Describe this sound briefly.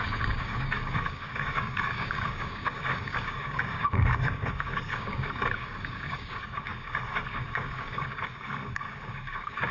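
Water rushing and splashing along the hull of a Laser sailing dinghy as the bow drives through choppy water, with wind gusting on the microphone.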